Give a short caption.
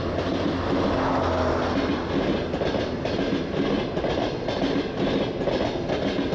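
Russian Railways passenger coaches rolling past, their wheels knocking rhythmically over the rail joints.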